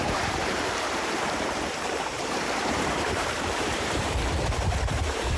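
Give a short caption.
Small freshwater waves lapping and washing onto the Lake Biwa shore, with wind buffeting the microphone in irregular gusts.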